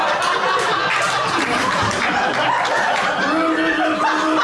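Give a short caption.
A live audience laughing continuously.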